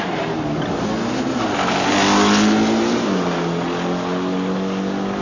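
VW Beetle drag car's engine at full throttle on a drag-strip run, its pitch holding high and then stepping down about three seconds in as it shifts gear. It is loudest about one and a half to two and a half seconds in.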